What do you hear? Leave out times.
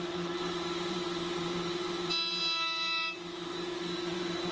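Router mounted in a router table running at a steady whine while a bearing-guided bit shapes the edges of a wooden frame.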